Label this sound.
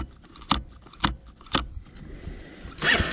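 motorcycle engine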